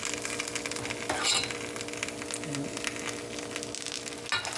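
Hot fried fish sizzling and crackling as spoonfuls of tomato-chili sauce are poured over it, under a steady low hum. A metal ladle clinks sharply twice, about one and a half seconds in and near the end.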